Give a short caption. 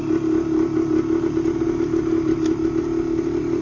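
Suzuki TSR motorcycle engine running steadily at an even pace while riding a sandy dirt trail.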